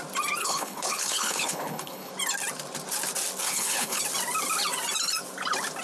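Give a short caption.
A dog whining in high, wavering squeaks, over and over, mixed with the crackle of plastic bags being handled.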